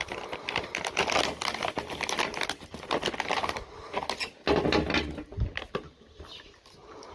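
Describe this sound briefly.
Plastic dog-treat pouch crinkling and crackling as it is handled, opened and a treat is pulled out.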